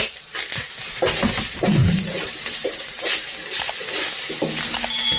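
Minced garlic scraped off a cutting board into hot oil and sizzling in an enamel wok, with a wooden spatula stirring and tapping against the pan.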